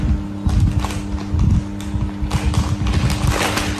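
Soft, scattered low thumps and taps of small bodies and hands moving on a woven floor mat, with a brief rustle about three and a half seconds in, over a steady low hum.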